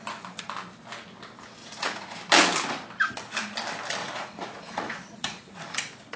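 Plastic toy telephone clicking and clacking as a small child handles its buttons and parts, with one louder clatter about two and a half seconds in.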